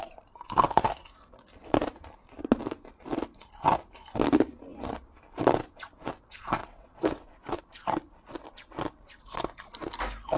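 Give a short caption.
Hard clear ice sticks being bitten and chewed close to the microphone: a dense, irregular run of crisp crunches.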